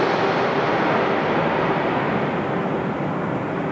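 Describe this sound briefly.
Jet airliner engine noise fading as the aircraft moves away, its engine whine sliding slowly down in pitch and the hiss thinning out.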